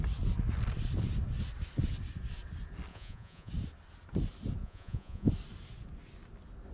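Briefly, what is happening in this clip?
A carbon fishing pole being worked out over its rest: a rapid run of short rubbing strokes, with a few dull knocks as it is handled.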